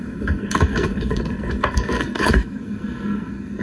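A quick run of light clicks and scrapes from hands and tools working on an opened transceiver, between about half a second and two and a half seconds in.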